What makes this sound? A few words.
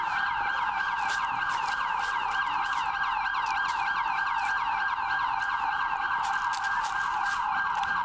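siren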